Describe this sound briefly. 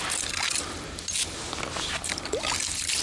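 Metal ice skimmer scraping and scooping slush and ice chips out of a freshly drilled ice-fishing hole.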